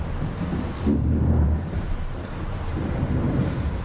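Several people sitting down at tables: chairs moving on a wooden floor and shuffling and handling noise picked up by the table microphones. There is a heavy low rumble about a second in.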